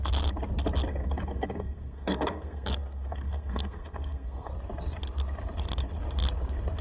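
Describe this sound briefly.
Bicycle riding over a rutted dirt track.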